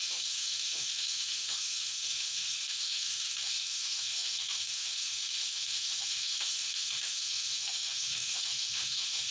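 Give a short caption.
Sliced bitter melon frying in oil in a wok, a steady sizzle.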